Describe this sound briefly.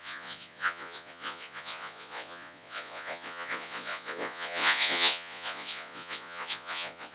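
Mouth sounds of several people eating ice cream bars.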